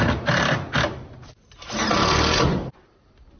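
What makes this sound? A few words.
cordless drill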